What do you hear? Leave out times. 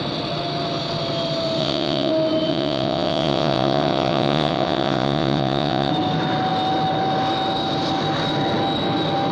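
Jet aircraft noise.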